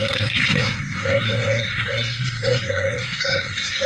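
A dove cooing over and over, short arched notes about two a second. A few light clicks in the first second from the metal phone holder being handled.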